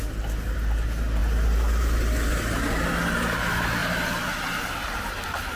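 A car driving past on the street: its engine and tyre noise swell to a peak about one and a half seconds in, then fade away.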